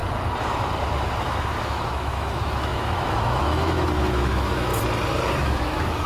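Yamaha FZ-09's inline-three engine running as the bike pulls away at low speed, a steady low rumble under an even rush of noise, its pitch wavering slightly about halfway through.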